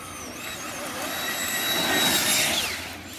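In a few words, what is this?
RC car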